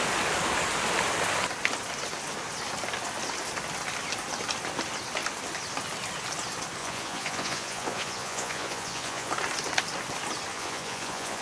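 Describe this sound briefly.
Steady rain falling, an even hiss.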